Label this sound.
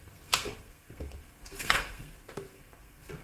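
knock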